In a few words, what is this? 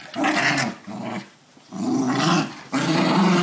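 dog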